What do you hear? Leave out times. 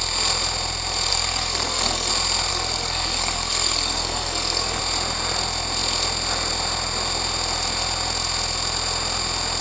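Onboard sound of a T-Rex 600E Pro electric RC helicopter, heard from its canopy-mounted camera: the brushless motor and main rotor running with a steady high whine over a low rotor drone.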